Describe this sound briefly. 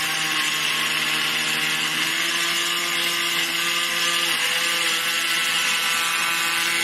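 NewFeiMall Cassius 300 W countertop blender running steadily, its motor whining as the blades chop solid chunks in the glass jug.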